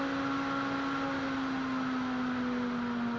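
Small square DC cooling fan running fast, about 3,200 RPM, a steady whir of air with a steady tone in it. Its pitch sags a little near the end as its supply voltage is turned down and it slows.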